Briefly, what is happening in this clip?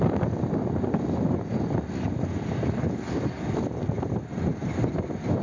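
SM31 diesel-electric locomotive running light past at close range, its V16 diesel engine running with a steady, loud, deep rumble.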